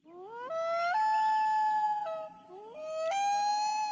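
Common loon wailing twice: each call glides upward, then holds a long, clear note that steps up in pitch. The second call starts about halfway through.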